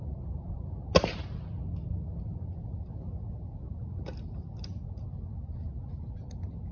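A single air rifle shot: one sharp crack about a second in, with a short fading tail. Two lighter clicks follow a few seconds later.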